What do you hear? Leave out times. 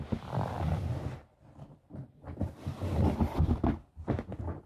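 Handling noise close to the microphone.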